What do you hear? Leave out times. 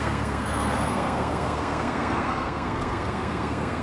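City road traffic: a steady wash of car and engine noise with a low rumble, swelling and easing as vehicles pass.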